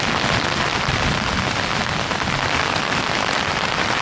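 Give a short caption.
Torrential rain pouring down steadily, with the close patter of countless drops striking.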